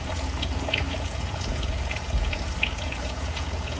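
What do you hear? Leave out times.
Hot-spring water pouring in two thin streams from spouts into a shallow stone bath, splashing and trickling in many small spatters, over a low rumble.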